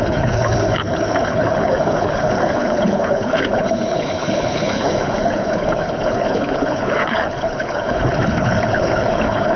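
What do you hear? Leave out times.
Underwater recording of a scuba diver breathing through a regulator.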